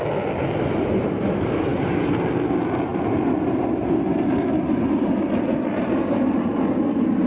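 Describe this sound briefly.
Jet engine roar from a formation of KAI T-50B Golden Eagle jets flying overhead. It is a loud, steady rush that slowly falls in pitch as they pass.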